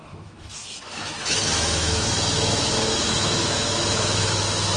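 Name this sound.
power shears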